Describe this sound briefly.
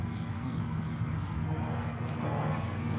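Steady low engine drone in the background, holding an even pitch throughout.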